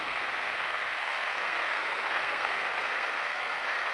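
A large audience applauding, a steady, even clapping.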